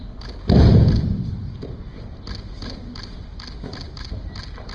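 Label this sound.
body fall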